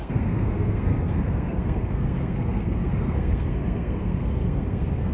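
Steady, even low rumble of ambient noise with no distinct events.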